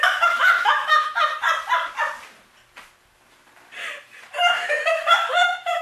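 A young woman laughing hard in two long fits, with a lull of about a second and a half in the middle.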